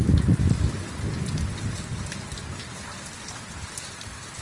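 Steady rain falling, with scattered sharp ticks of drops. A loud low rumble during the first second or so dies away.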